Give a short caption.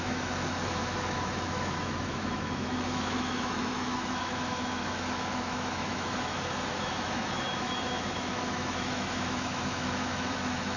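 2011 Caterpillar diesel generator set running at a steady speed, its diesel engine giving a constant drone with a steady hum.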